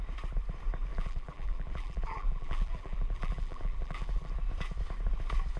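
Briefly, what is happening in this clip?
Dragon boat crew paddling hard: blades dig into the water and pull through in a quick, steady rhythm, with water splashing along the hull. Wind buffets the microphone with a heavy rumble.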